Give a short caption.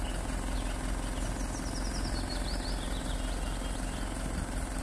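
Engine of a truck-mounted aerial work platform running at a steady idle while its boom lifts the basket, with a heavy low wind rumble on the microphone. Birds chirp faintly now and then.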